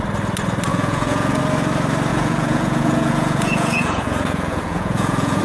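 Go-kart engine running steadily under way, easing off briefly about four seconds in, with a couple of sharp clicks about half a second in.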